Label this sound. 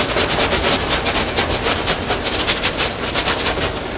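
paintbrush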